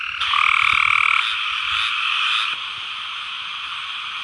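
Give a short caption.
Male tree frogs giving their mating calls in a run of separate recordings.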